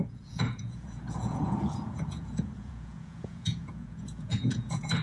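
Scattered metallic clicks and taps as a long hollow inner tie rod removal sleeve and its adapter are worked onto a car's inner tie rod to get it to seat, over a steady low hum.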